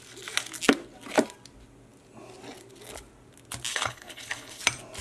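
Plastic bubble wrap and the plastic sleeves of silver bars crinkling as the bars are handled, with a few sharp clicks and knocks.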